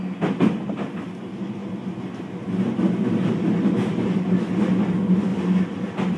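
Keio 1000 series electric train with a Toyo IGBT-VVVF drive, running, heard from inside the car: a steady rumble with a held hum and a few wheel knocks over rail joints about half a second in. The running noise grows louder about two and a half seconds in.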